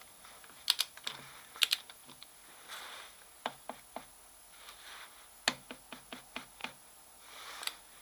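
Sharp metal clicks from a click-type torque wrench on a milling vise's screw as the vise is tightened toward 60 Nm: a couple of single clicks, then short quick runs of clicks about four or five to a second, with softer scraping between.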